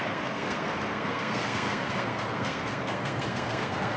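Interior running noise of a Tatra T3 tram: a steady rumble of the car and its running gear, with light clicks through most of it.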